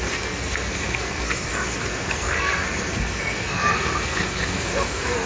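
Splash-pad sprinklers spraying water, a steady continuous hiss.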